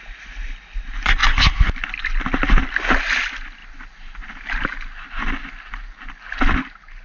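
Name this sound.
water splash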